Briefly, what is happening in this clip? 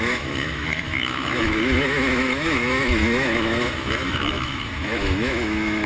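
Motocross bike engine heard on board, revving up and falling back again and again as the throttle is worked along the track, with wind rush over the microphone.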